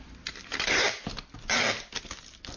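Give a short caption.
Packing material being handled and fastened.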